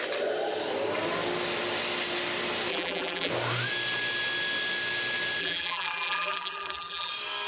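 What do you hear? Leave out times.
Table saw switched on, its motor rising in pitch as it comes up to speed.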